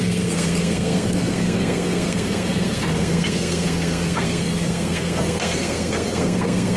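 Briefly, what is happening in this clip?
Motor vehicle engines running with a continuous low drone, as motorcycles and other street traffic pass.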